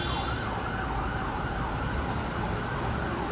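Emergency-vehicle siren wailing in a fast repeating up-and-down glide over a low city rumble.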